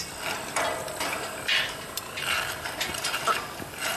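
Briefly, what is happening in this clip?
Irregular light clicks and knocks from the antenna-lifting tackle as slack is taken out of the line.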